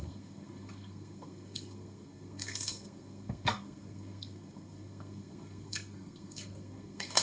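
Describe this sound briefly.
Close-up chewing and mouth sounds of a person eating steamed fish and rice by hand.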